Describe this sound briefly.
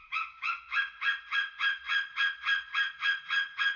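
Animal calls in three runs.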